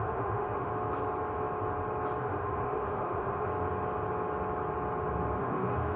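A steady electrical hum made of several fixed tones over a low rumble, with a couple of faint ticks.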